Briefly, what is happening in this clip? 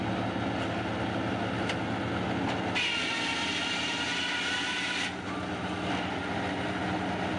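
Sawmill circular saw running steadily and cutting through a log over the hum of the mill machinery.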